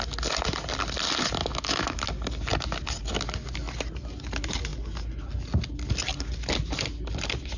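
Foil wrapper of a jumbo pack of baseball cards being torn open and crinkled, loudest in the first two seconds, then quieter rustling as the stack of cards is slid out and handled. A single sharp tap a little before six seconds.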